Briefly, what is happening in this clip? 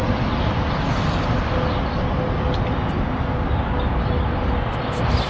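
Steady downtown city ambience: a continuous wash of distant traffic noise.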